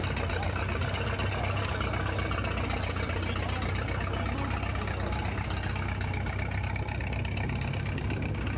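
An engine idling steadily, a constant low hum with no change in speed.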